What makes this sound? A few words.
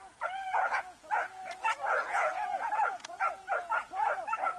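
dog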